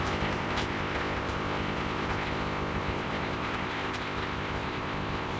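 Steady ambient noise hiss with faint scattered ticks.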